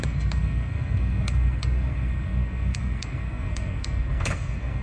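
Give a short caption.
Sharp plastic clicks of the buttons and control knob on a Polaris PMX-2 Rockford Fosgate audio head unit being pressed and turned, about a dozen at irregular intervals, over a steady low rumble.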